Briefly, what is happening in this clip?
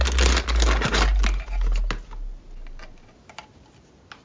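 Clear plastic bag crinkling and crackling as a power adapter and its cable are pulled out of it by hand.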